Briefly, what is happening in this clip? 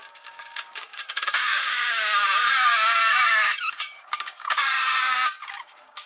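Steel bolts and hand tools clicking and clinking as the hydraulic tank's mounting-strap hardware is fitted and tightened.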